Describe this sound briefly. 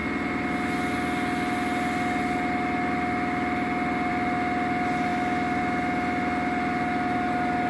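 Air compressor of an SNCF BB 7200-class electric locomotive (BB 7215) running steadily at standstill: a constant whine over a low mechanical hum.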